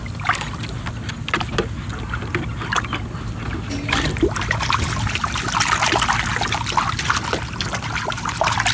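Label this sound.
water splashing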